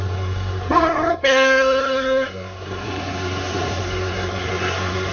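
InterCity 125 (HST) Class 43 diesel power car sounding its two-tone horn about a second in: a short higher note, then a longer lower one. A steady low hum runs underneath, and the rumble of the passing train follows.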